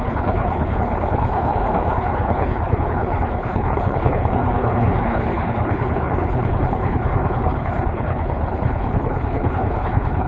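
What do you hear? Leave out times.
Honda Deauville NT650V's V-twin engine running as the motorcycle rides along, with road noise.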